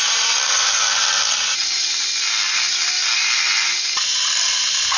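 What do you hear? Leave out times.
Table saw cutting through small wooden blocks: a loud, steady hiss of the blade in the wood.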